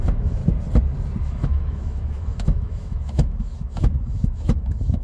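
Small mountain bike hand pump being worked to pressurise an accumulator's air pre-charge: a series of sharp clicks, about two or three a second, over a low rumble.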